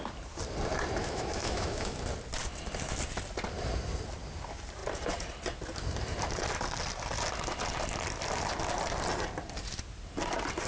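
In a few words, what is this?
packaging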